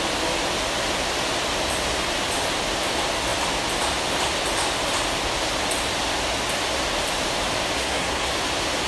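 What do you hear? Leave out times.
A steady rushing noise throughout.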